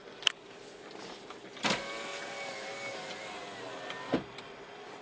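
A car's power window motor whining for about two seconds, with a click as it starts and a louder clunk as it stops. A steady faint hum runs underneath.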